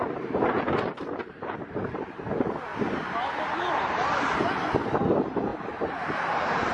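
Indistinct voices of people close by over a rushing noise that swells about halfway through.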